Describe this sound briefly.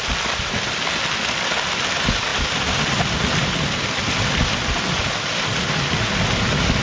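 Steady rushing water, with wind buffeting the microphone.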